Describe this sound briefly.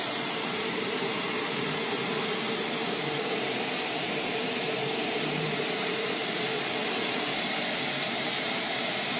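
Geek Ikuku A2 air purifier's fan running steadily, a smooth rush of air with a faint steady hum.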